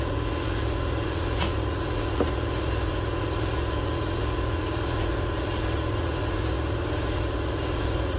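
A motor runs steadily with an even hum. A sharp click comes about one and a half seconds in, and a lighter one shortly after.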